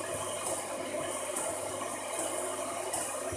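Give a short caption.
Electric hand mixer running steadily, its twin beaters whipping eggs and sugar in a glass bowl, with occasional sharp clicks.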